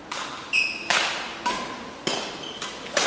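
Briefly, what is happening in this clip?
Badminton rally.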